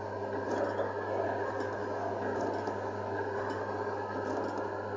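Coin-operated Thomas the Tank Engine kiddie ride running with a steady low hum, with faint light clicks every second or so over an even background hubbub.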